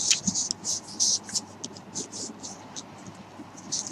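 A pen scratching on paper in short, faint, irregular strokes while drawing a sketch, with a single sharp tick right at the start.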